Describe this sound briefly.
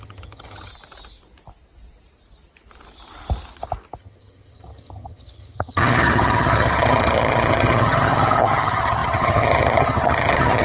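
Small birds chirping faintly over quiet woodland, with a few soft handling knocks.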